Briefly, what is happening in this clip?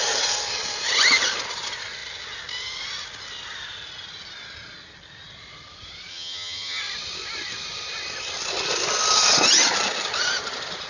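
Carson S4 radio-controlled car driven fast on asphalt, its motor giving a high-pitched whine that sweeps up and down in pitch as it speeds up and slows.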